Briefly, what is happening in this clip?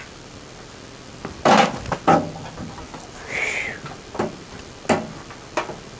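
Someone handling things out of sight: scattered knocks and clicks.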